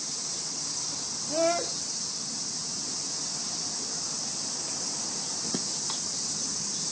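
A single short, high cry about one and a half seconds in, from the toddler or the terrier, over a steady background hiss; a faint click follows near the end.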